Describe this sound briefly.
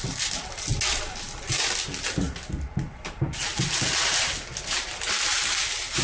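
Basketball trading-card packs being torn open and handled, their wrappers crinkling and rustling in several short rushes, with light knocks of cards and packs between them.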